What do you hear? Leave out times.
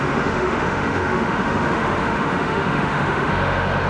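Kubota MX5400 tractor's diesel engine running steadily, its note shifting to a different speed a few times.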